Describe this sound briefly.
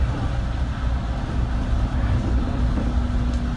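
Bus engine and road noise heard from inside the bus: a steady low rumble.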